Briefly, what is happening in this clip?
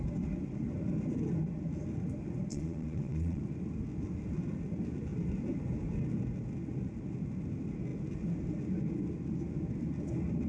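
Steady low rumble of a Boeing 737 airliner's cabin in flight: jet engines and rushing air heard from a window seat.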